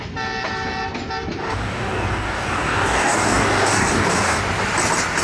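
A horn sounding a chord of several steady tones for about a second and a half, followed by a loud rushing noise that builds and then cuts off suddenly.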